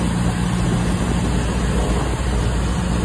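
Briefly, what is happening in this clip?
Cessna 172SP's four-cylinder Lycoming engine and propeller running with a loud, steady drone, heard from inside the cabin during the landing approach.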